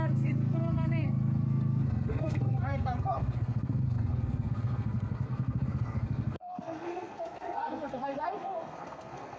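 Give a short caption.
Small motorcycle-type engine running under load while the vehicle is driven, its pitch dropping and rising again several times as it slows and picks up speed.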